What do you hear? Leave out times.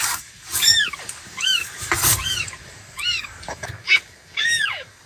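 Newborn kittens mewing.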